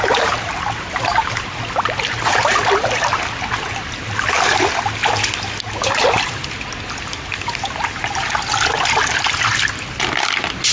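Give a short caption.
Hands splashing and sloshing in shallow muddy stream water while gathering freshwater snails.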